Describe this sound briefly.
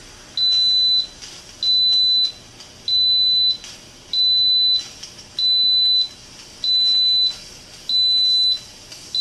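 Instant Pot Duo Nova pressure cooker beeping to signal that its pressure-cook cycle has finished.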